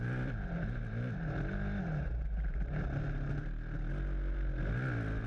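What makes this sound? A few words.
dirt bike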